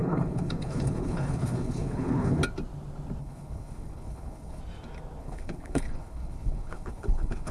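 Adjustable wrench clicking and scraping on the collar nut of a Console Vault Elite Series lock as the nut is tightened: a few sharp metal clicks, the loudest a little under three seconds in and another about six seconds in. A steady low hum underneath stops a little under three seconds in.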